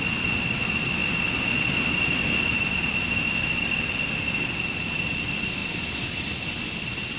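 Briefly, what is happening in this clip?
Steady machine noise: a constant high whine over an even hiss, with no change in pitch.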